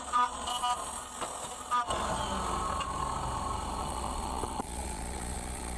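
CNC milling machine cutting an aluminium sliding-door profile, with a few short, loud high-pitched bursts in the first two seconds. The cutting stops suddenly just under five seconds in, leaving a steady low machine hum.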